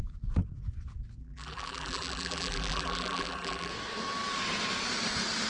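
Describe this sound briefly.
Ryobi cordless drill spinning a sanding pad against a wet plastic headlight lens, wet-sanding it with an 800-grit pad.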